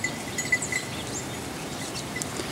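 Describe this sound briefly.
A flock grazing in the open: soft tearing and chewing of grass with scattered small clicks.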